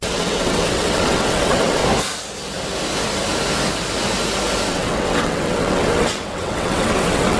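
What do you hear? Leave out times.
A steady hissing rush of noise that dips briefly a few times.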